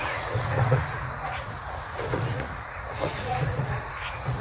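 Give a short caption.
Crickets chirring steadily in the background.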